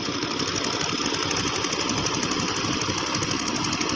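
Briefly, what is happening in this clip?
Farm tractor's diesel engine running steadily with a regular knocking beat, working a muddy field.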